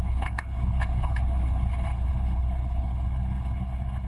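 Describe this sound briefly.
Rallycross car's engine running, heard from inside the caged cabin, with rattles and knocks from the bodyshell.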